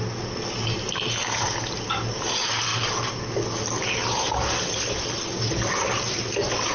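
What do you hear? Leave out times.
Wooden spatula stirring boiled penne into thick mince sauce in an aluminium pot: soft scattered squelches and light scrapes.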